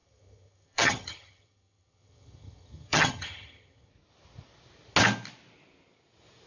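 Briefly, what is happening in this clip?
Huben K1 semi-automatic PCP air rifle firing 28.5-grain Varmint Knockers slugs at about 1040 fps.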